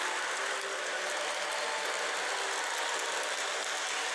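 Model train running along the layout's track: a steady mechanical whir of wheels and motor gearing, with faint fine ticking over it.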